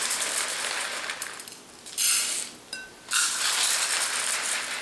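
Dry glutinous rice grains pouring from a plastic bag into a pot, pattering and rattling against its sides, with two louder surges of pouring about two and three and a half seconds in.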